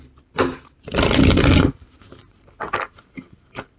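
A deck of tarot cards riffle-shuffled on a wooden table: a brief riffle, then a longer, louder riffle of just under a second as the two halves fall together, followed by a few soft taps and rustles as the deck is squared up.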